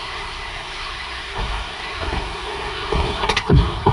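Jeep Wrangler Sky One-Touch power top near the end of its close: a faint steady motor whine, then a series of clunks as the panel draws shut and seats, with one loud thud near the end as it stops.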